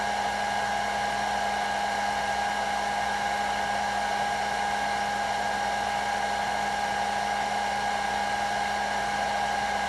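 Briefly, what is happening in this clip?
Hair dryer running steadily: a constant rush of blown air with an unchanging high whine from the motor and fan over a low hum.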